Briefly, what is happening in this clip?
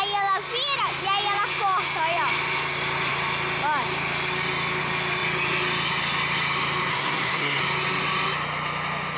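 Vectron portable sawmill's engine running steadily under a constant drone.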